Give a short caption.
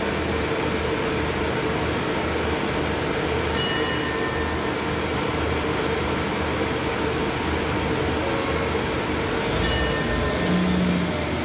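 Three-car diesel railcar train's engines running at the platform.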